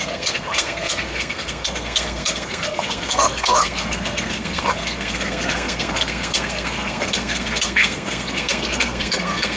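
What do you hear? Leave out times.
Birds calling around the nest.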